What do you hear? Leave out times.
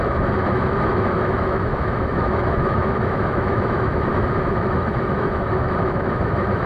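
A steady, unchanging mechanical drone with a constant hum, like a running engine.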